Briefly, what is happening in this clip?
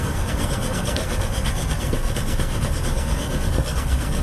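Faber-Castell Polychromos coloured pencil scratching on paper as fine fur strokes are laid down.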